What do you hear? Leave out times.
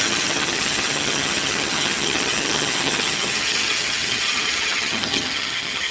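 Hardinge lathe spindle running at speed while the cutters turn a plastic blank.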